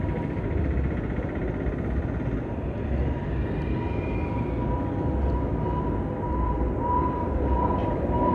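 Busy roundabout traffic: motorcycle, minibus and car engines and tyres passing close by. A steady high tone runs underneath and grows louder in the last two seconds or so.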